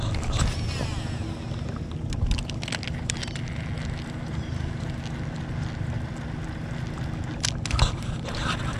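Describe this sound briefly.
Baitcasting reel being worked through a cast and retrieve.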